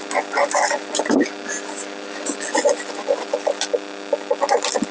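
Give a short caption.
Compost being poured from a plastic multi-purpose compost bag into a container.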